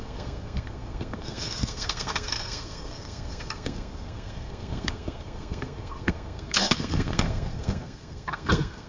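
Light rustling and scattered clicks inside a hunting ground blind, with a sharp snap about three-quarters of the way through. A wild turkey gobbler begins to gobble right at the end.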